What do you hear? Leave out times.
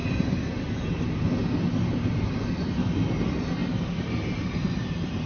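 BNSF double-stack intermodal freight train's well cars rolling past at close range: a steady rumble of steel wheels on rail that neither builds nor fades.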